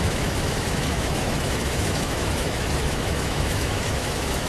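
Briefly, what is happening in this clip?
Heavy rain pouring steadily.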